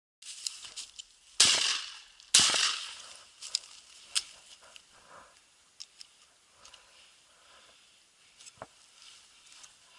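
Dry grass crunching and rustling against a body-worn camera as someone pushes through it, with two loud crunches about a second apart in the first few seconds, then fainter rustles and a few sharp ticks.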